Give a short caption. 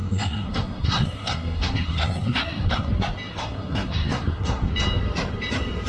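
Strasburg Rail Road steam locomotive No. 89, a 2-6-0, running slowly toward the station with a steady, even beat.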